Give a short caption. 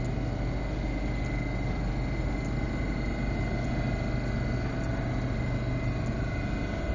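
Steady low hum of a metro train standing at an underground platform with its doors open.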